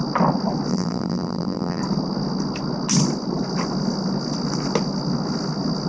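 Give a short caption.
Steady high insect trilling, typical of crickets, with four sharp knocks.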